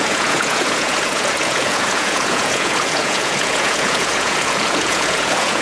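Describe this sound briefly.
Steady rush of a small stream cascading over rocks, an even, unbroken sound of running water.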